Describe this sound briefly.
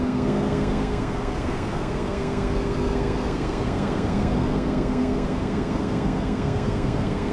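Aprilia Tuono V4 1100's 1077 cc V4 engine heard on board while riding, running at a fairly steady cruise with a slight rise in pitch a few times, under a constant rush of wind and road noise.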